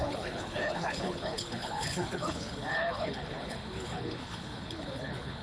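Indistinct voices of several people talking nearby, with no clear words.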